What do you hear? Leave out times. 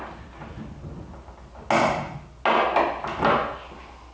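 Hand tools knocking and clattering against a wooden wine barrel: a few separate loud knocks.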